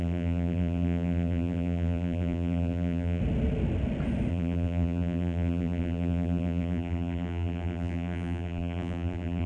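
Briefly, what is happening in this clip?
Steady low rumble inside an Elizabeth line Class 345 electric train running along the track, wheels and running gear heard through the carriage.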